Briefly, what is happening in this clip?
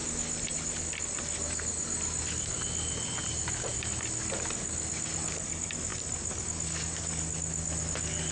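Crickets trilling in a steady, high-pitched chorus, with a low hum beneath and a few faint scattered clicks.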